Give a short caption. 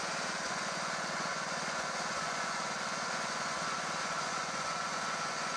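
Engine of a 1968 Stothert and Pitt W28 Mk 1 vibrating roller running steadily, with a steady high whine over the engine note.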